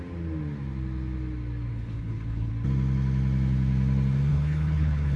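Toyota Chaser JZX100's turbocharged 1JZ-GTE straight-six running at low revs as the car creeps up a driveway. There is a brief blip of revs at the start, it is louder from about halfway, and the revs rise gently near the end.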